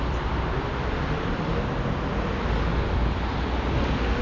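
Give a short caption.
Wind buffeting the microphone in a steady low rumble, over an even hiss of rain and traffic on wet streets.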